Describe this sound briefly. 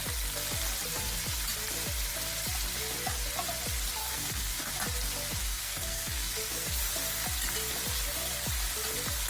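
Sliced sea-fish intestines frying in hot oil in a wok, a steady sizzle as they cook through.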